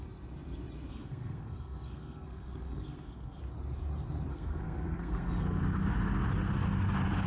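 A train approaching, its low rumble growing steadily louder from about halfway through.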